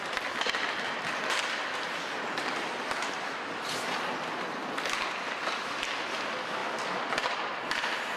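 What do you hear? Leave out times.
Ice hockey play on an indoor rink: skate blades scraping and carving the ice, with sharp clacks of sticks and puck scattered through it.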